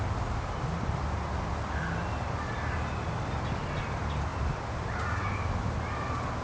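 Birds calling in the distance: a few short calls about two seconds in and a small cluster around five seconds in, over a steady low rumble.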